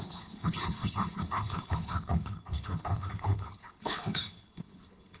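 Kitchen knife sawing through the spiky rind and juicy flesh of a horned melon: a run of short, uneven strokes for about four seconds, then one sharp crack about four seconds in.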